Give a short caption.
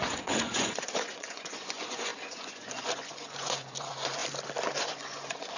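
Paper and cardboard parcel wrapping, bound with packing tape, being torn open and crumpled by hand. It makes irregular crackles and rips.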